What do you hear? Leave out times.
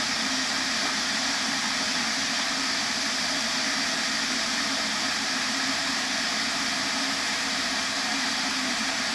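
Kettle heating water: a steady hiss with a low hum, unchanging in level.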